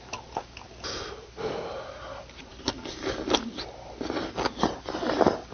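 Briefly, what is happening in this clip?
Close-miked chewing and mouth sounds of a man eating beef intestine hot pot: many small wet clicks and smacks of chewing.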